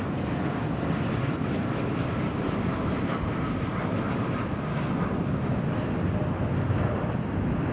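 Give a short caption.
Boeing 787-9 jet engines at takeoff thrust on climb-out.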